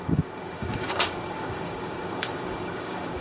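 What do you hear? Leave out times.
Small ceramic bowls clinking against each other and the rim of a large ceramic mixing bowl as ingredients are tipped in. There are about five short, light clinks over a steady background hum.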